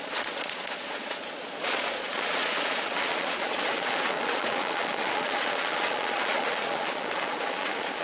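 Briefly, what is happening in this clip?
Airbus A380 touching down very hard, heard from inside the cabin.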